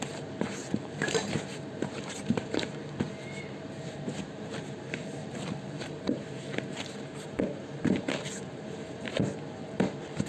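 Pandesal dough being kneaded by hand in a plastic basin: irregular soft thumps and slaps as the dough is pushed and turned against the bowl, with a few sharper knocks in the second half.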